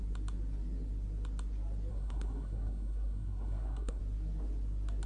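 Computer mouse clicking about once a second, each click a close pair of sharp snaps, as curve points are placed one by one. A steady low electrical hum runs underneath.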